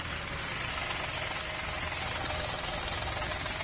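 Chevrolet Onix three-cylinder engine idling, heard from under the car at the gearbox, with a rattle from the clutch while the pedal is released: loose damper springs in the hub of the Helper-brand clutch disc.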